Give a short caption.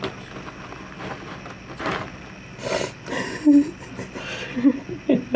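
Russian tortoise biting and chewing a piece of raw carrot.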